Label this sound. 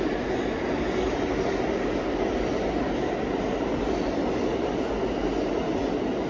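subway train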